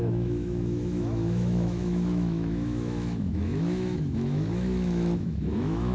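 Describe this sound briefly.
Can-Am Renegade XMR 1000R ATV's V-twin engine held at high revs, wheels spinning through deep mud.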